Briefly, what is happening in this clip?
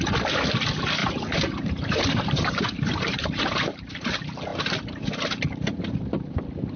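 A small boat's motor running steadily.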